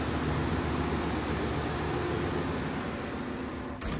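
Loud, steady machinery din of a ship's engine room: a dense hiss over a low hum. About three and a half seconds in there is a short thump, and the noise then drops and sounds more muffled.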